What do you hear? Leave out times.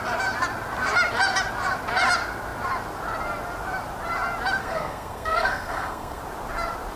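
A flock of geese honking.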